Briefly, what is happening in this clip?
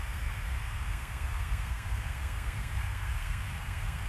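Steady, unchanging noise: an even hiss with a strong deep rumble underneath, with no tune, beat or separate events.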